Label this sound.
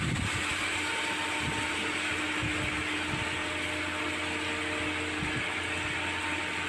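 frying sizzle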